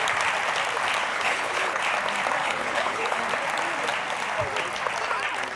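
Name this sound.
audience applause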